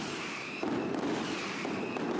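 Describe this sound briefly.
Mascletà firecrackers going off in a dense, continuous barrage.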